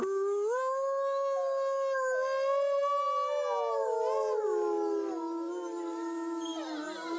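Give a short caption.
Wolves howling in chorus: several long howls at different pitches overlap and hold.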